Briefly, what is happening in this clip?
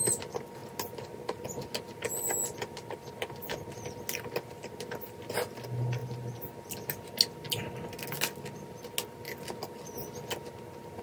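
Close-up mouth sounds of biting and chewing a flaky chocolate-cream-filled pastry: many small, irregular crackly clicks and wet chews. A faint steady hum runs underneath.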